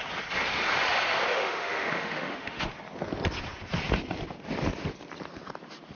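Skis hissing and scraping over packed snow on a downhill run: a long hiss about a second in, then a string of sharp clicks and knocks.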